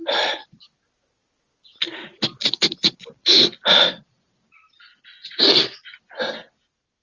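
A person with a head cold sneezing several times, in short, sharp bursts of breath, the loudest a few seconds in.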